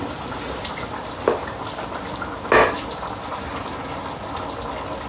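Dishware being handled while a bowl is fetched: a soft knock about one and a half seconds in and a sharper clink about a second later, over the faint simmering of a pan of Bolognese sauce on the stove.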